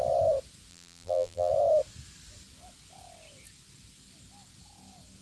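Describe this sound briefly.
Spotted dove cooing.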